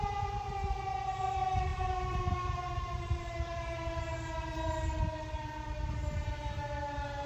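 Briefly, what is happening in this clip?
Federal Signal 2001-130 outdoor warning siren winding down, its single tone falling steadily in pitch and slowly fading, sounding for a tornado warning. A gusty low rumble runs underneath.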